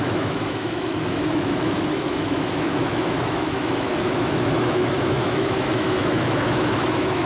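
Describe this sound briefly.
Unlimited-class pulling tractor's engines running.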